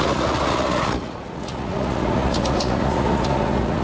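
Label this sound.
machinery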